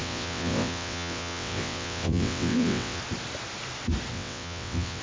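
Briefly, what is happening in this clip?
Day-old popcorn, described as not as crunchy as when it was made, being handled and eaten close to microphones.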